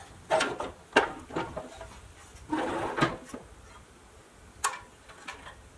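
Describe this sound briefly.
A pressed-steel toy fire truck rolled and handled on a wooden bench: scattered light knocks, clicks and rattles.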